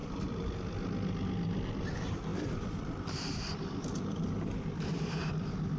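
Boat engine running steadily with a low hum, with wind and water noise and two brief hissing sounds about three and a half and five seconds in.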